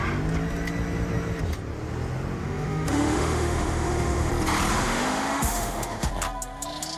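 Porsche Panamera Turbo's twin-turbo V8 under acceleration, its revs climbing and then stepping down or jumping up with several paddle-shifted gear changes. A rapid run of sharp clicks comes in near the end.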